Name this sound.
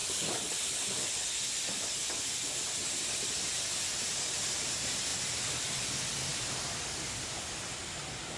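steam locomotive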